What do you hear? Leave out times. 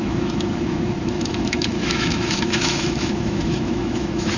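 Steady low background hum.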